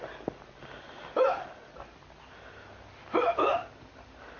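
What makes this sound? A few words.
hiccup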